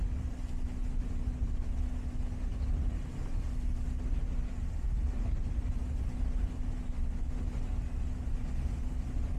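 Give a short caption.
Motor yacht running at speed: a steady drone from the boat.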